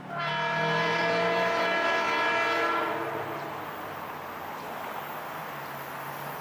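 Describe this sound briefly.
A Metro-North train's air horn sounds a chord of several notes in a string of long and short blasts, the warning for a road grade crossing.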